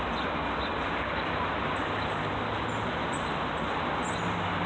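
Steady outdoor background noise with a faint low hum and a few faint, brief high chirps.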